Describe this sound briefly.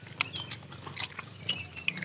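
Eating sounds from chewing and crunching on grilled chicken, heard as scattered small clicks and crackles, with a few short high chirps.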